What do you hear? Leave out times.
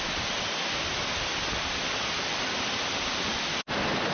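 Dark Hollow Falls, a cascading mountain waterfall, rushing steadily.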